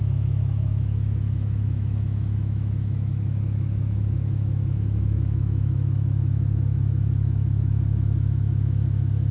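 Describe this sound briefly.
A straight-piped Infiniti M37x's 3.7-litre V6, with catless downpipes and the muffler and resonators deleted, idling steadily.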